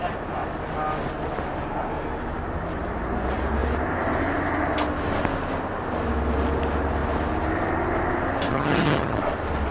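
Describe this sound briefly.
Inside a diesel city bus under way: the engine note rises several times in steps as the bus pulls through its gears, over a low road rumble. Scattered knocks and rattles come from the bus body.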